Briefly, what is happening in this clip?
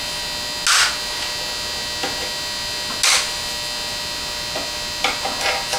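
Small screwdriver turning tiny screws into the plates on a wooden rifle stock: a few separate sharp clicks and taps.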